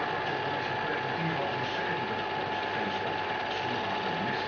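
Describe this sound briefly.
Steady mechanical whirr and clatter of a running film projector, with a constant whine, and faint voices underneath.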